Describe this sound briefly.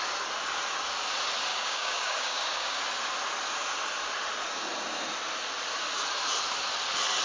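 Jellyfish handheld pet dryer running steadily, its airflow making a constant hiss as it blows water out of a wet dog's coat.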